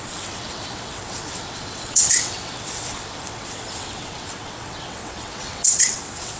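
Two short, sharp double clicks, about four seconds apart: a dog trainer's marker sound telling the dog she got it right.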